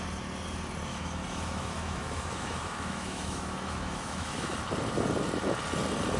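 Diesel construction machinery running steadily, a low engine drone; from about four and a half seconds in, louder irregular clattering knocks come on top.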